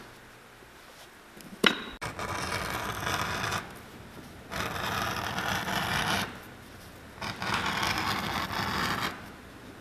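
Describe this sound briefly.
A small knife drawn along a leather strip on a wooden bench, cutting a new welt.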